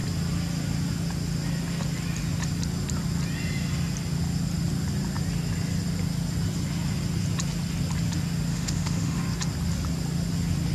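Outdoor forest ambience: a steady low hum under a high, even insect drone, with scattered sharp clicks that come more often in the second half.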